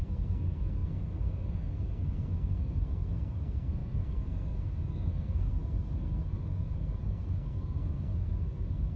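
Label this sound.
car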